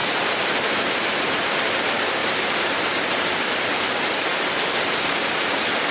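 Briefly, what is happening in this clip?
Heavy rain pouring steadily: a dense, even hiss with no separate drops or thunder standing out.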